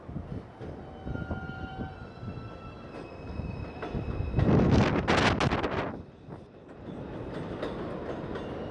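Electric subway train pulling out of an elevated station and accelerating away: wheels rumbling on the track under a motor whine that climbs in pitch in steps. About four and a half seconds in there is a loud rush of clattering noise for a second or so, which then falls back to a rumble.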